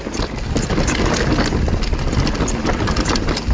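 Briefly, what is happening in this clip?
Mountain bike descending a rough, rocky downhill trail at speed: a steady rumble from the tyres and frame, broken by many sharp knocks and clatters as the bike rattles over rocks and roots.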